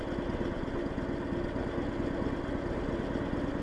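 Harley-Davidson Sportster 1200's V-twin engine running steadily at low throttle, a fast, even run of exhaust pulses, as the motorcycle rolls slowly down a hill.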